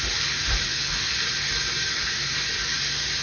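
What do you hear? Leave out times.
Bacon-wrapped chicken sizzling in a waffle iron: a steady hiss of spitting grease that slowly fades.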